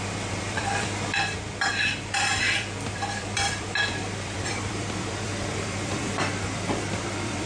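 Stir-fried vegetables tipped from a frying pan into a stainless steel pot of coconut sauce, with a cluster of knocks and scrapes of pan and utensil against the pot about one and a half to three and a half seconds in and one more later, then stirring with a silicone spatula. A steady low hum runs underneath.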